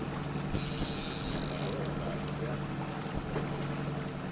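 Fishing boat's motor running steadily at trolling speed, a low even hum under wind and water noise, with a short burst of hiss about a second in.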